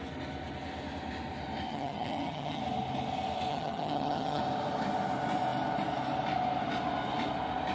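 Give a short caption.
Freight train passing close by, its wheels clicking over the rail joints as boxcars roll past.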